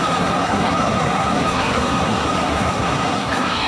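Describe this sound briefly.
Large diesel bus engines running.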